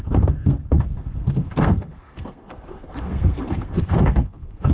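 Irregular knocks and thumps of fishing gear and hull in a small fiberglass fishing boat, over a low rumble, as longline tackle and floats are handled close to the microphone.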